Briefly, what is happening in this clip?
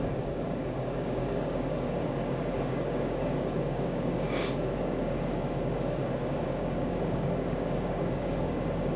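Steady in-cabin drive noise of a 1966 Ford Mustang on the road, with engine and road drone heard from inside the car.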